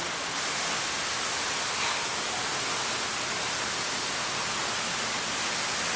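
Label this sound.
dog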